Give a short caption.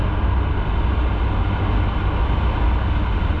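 Motorcycle running on the move while being ridden, a steady low rumble throughout.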